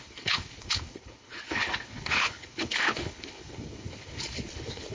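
Knife strokes scraping along a tuna's backbone as a fillet is cut away: a quick run of short scrapes about two a second, then rougher, uneven scrapes.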